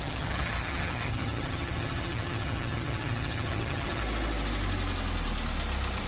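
Diesel engine of a 50 kVA generator set running steadily just after starting up, with a strong low hum that shifts slightly a few times as the engine settles.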